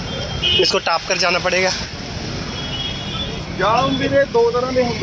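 Congested street traffic: a dense low rumble of motor vehicle engines from a traffic jam, with people talking close by.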